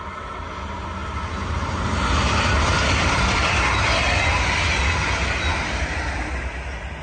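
Red double-deck regional passenger train passing at speed: a rushing rumble of wheels on rails grows louder, peaks about two and a half to three and a half seconds in, then fades as the train moves away.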